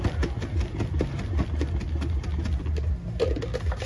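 Lemon slices being pounded in a plastic cup with a metal muddler pushed through its lid: a rapid, even run of dull knocks, about five or six a second, over a low steady rumble.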